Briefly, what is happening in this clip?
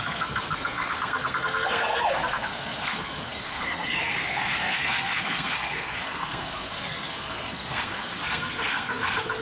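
Outdoor nature ambience: a high insect chirp pulsing steadily, with birds calling and trilling at intervals.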